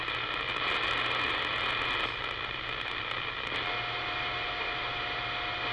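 CB radio receiver hiss and static on an open channel between transmissions, with several faint steady heterodyne whistles and light crackling. Another steady whistle tone comes in about three and a half seconds in.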